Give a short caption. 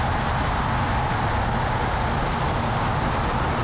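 Steady, loud rush of wind over the jumper's camera microphone in wingsuit flight at speed, even and unbroken throughout.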